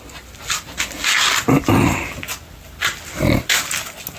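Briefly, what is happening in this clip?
A small dog making short, loud vocal sounds.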